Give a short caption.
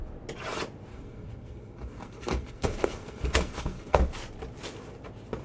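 A sealed cardboard trading-card hobby box being handled and opened.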